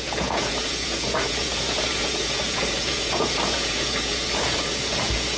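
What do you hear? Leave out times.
Pieces of flounder frying in hot grease: a steady sizzle with scattered crackles and pops.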